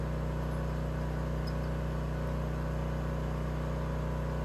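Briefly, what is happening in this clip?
Small engine idling steadily.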